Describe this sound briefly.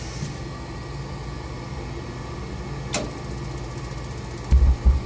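2000 Ruud Achiever gas furnace starting up: the inducer motor hums steadily.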